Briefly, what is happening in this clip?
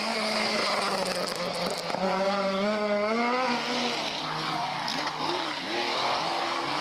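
Rally cars, Ford Escort Mk2s among them, driven hard past one after another, engines revving high with the pitch climbing and dropping through gear changes and lifts for corners.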